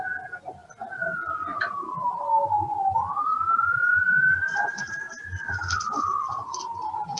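A faint siren wailing, one tone sliding slowly down and up in pitch over several seconds.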